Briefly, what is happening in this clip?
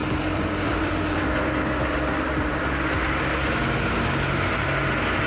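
Steady street noise of motor vehicle engines and traffic, a continuous low hum without distinct events.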